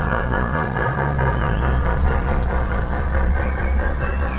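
Garden-scale model train running on outdoor track, its motor humming and wheels rattling on the rails, the hum fading out partway through as it moves away. Birds chirp a few times.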